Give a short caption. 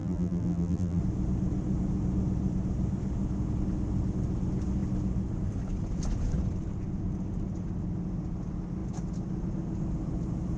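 Truck engine and road noise heard inside the cab while driving.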